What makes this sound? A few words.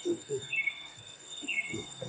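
bird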